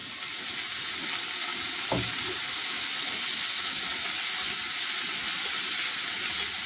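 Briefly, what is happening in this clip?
Diced carrot, sweet potato and chicken sizzling as they are stir-fried and tossed in a frying pan, with sharp clicks and scrapes of a utensil against the pan.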